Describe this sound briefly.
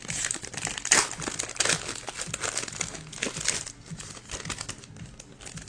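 Trading-card pack wrappers being torn open and crinkled by hand.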